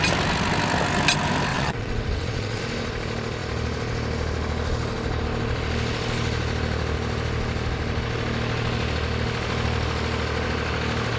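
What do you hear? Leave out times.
Grey Ferguson tractor's engine running steadily as it pulls a plough.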